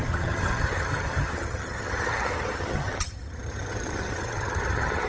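Riding noise from a Peugeot Jetforce scooter under way: steady wind rush and engine running together. There is one sharp click about three seconds in.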